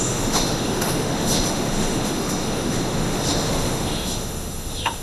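Outdoor ambience: a steady low background rumble with small birds chirping in short, high, falling notes about once a second. The rumble thins near the end.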